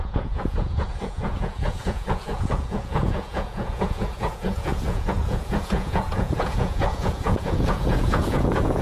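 Steam locomotive hauling a goods train past, its exhaust chuffing in a quick, even beat of several chuffs a second over the low rumble of the train on the rails.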